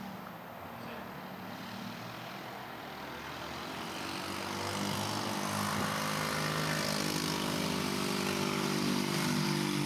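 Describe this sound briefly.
A passing engine.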